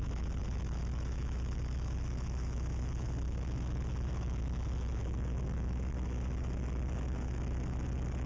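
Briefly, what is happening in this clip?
1940 Waco biplane's engine and propeller running steadily under loud wind rush in the open cockpit.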